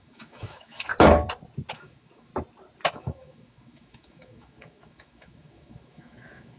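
A few sharp clicks and knocks at a desk, the loudest a single thump a little under a second in, then a few lighter clicks around two to three seconds in and only faint ticks after.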